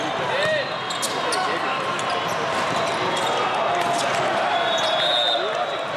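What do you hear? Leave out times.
Hubbub of a large hall during volleyball play: many overlapping voices, volleyballs bouncing and being hit, and brief high squeaks of sneakers on the court now and then.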